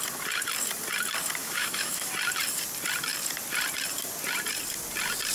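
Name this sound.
clicking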